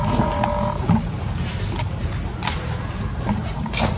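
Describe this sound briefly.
Insects drone steadily at a high pitch, with scattered clicks and a few short squeaks.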